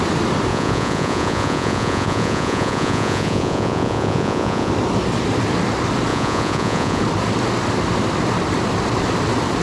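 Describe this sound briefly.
Small cascade in a mountain creek pouring into a rock pool: a steady rush of water that begins suddenly and holds even.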